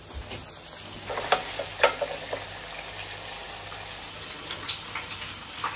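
Samosas frying in hot oil in a pan: faint crackling and popping, with a cluster of sharper pops about one to two seconds in, over a low steady hum.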